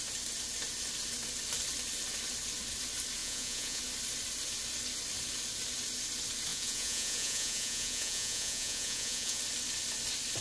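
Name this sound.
frying food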